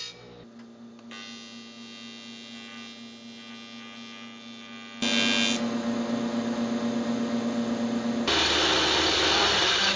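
Shop work in quick cuts. A bench-grinder wheel runs against the edge of an aluminum sheet for about a second, then a TIG welder hums steadily with its arc on aluminum, louder from about five seconds in, and near the end a cordless drill bores into the aluminum radiator shroud.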